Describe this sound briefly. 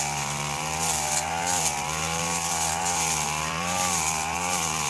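Backpack brush cutter's two-stroke engine running at high revs while it cuts brush and ferns, its pitch wavering up and down continually as the blade meets the growth.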